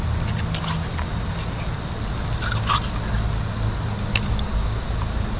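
A knife working on a fish on a rock, giving a few short scrapes and clicks, over a steady low rumble.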